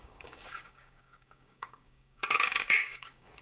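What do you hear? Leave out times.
A hand-held craft paper punch being picked up and handled, with light knocks and clicks.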